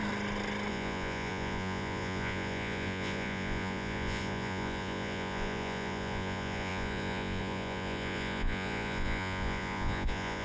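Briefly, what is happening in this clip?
Walk-behind gas lawn mower engine running steadily while mowing grass, with a few sharp knocks.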